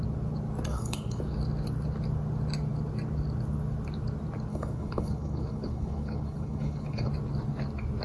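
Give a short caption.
A person chewing a mouthful of soft cheeseburger slider with small wet clicks.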